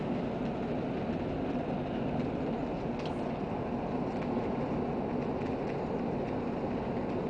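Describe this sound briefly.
The Polonia ferry's engines and propulsion running as a steady low rumble with a faint hum, as the ship manoeuvres slowly into its berth.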